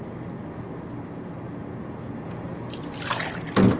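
Milk poured from a plastic jug into a measuring cup, faint and steady; about three seconds in the cupful is tipped into a plastic blender cup, a louder splash ending in a sharp thump just before the end.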